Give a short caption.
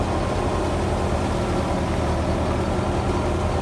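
Tractor-driven wheat thresher running steadily under load.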